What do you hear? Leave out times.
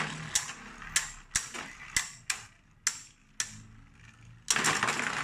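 Two Beyblade Burst spinning tops battling in a plastic stadium.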